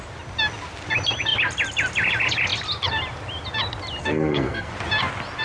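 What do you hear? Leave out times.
Birds calling in the open: many short, repeated high chirps throughout.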